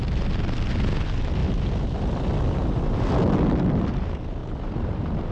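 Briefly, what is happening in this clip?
Wind rushing over the camera's microphone during flight under an open parachute canopy.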